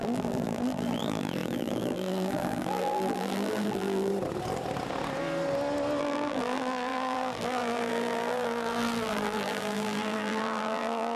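Group A rally cars driven flat out on a tarmac stage, their engines revving up and down through the gears as they take corners and pass close by. There is a short tyre squeal about one and a half seconds in.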